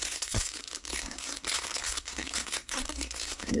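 Plastic wrapper of a Topps baseball card pack crinkling steadily as it is handled and torn open.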